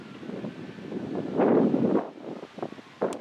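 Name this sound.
wind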